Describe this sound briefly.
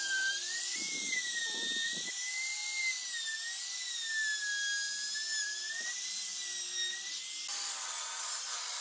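Table saw running and cutting through wooden boards, heard in several short clips that change abruptly.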